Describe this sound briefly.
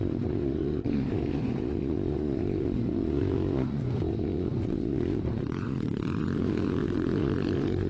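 Small single-cylinder four-stroke pit bike engine running under throttle, its note rising and falling as the rider works the throttle.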